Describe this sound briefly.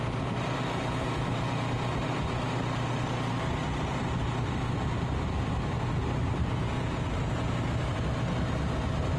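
Cold-room condensing unit with a Bitzer semi-hermetic compressor running with a steady hum, after its refrigerant charge has been topped up.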